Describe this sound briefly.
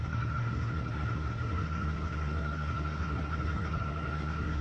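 Hino truck's diesel engine idling steadily, with a constant high whistle and hiss over it as the brake air lines are purged of the moisture that froze in them.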